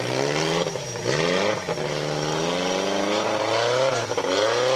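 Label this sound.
buggy engine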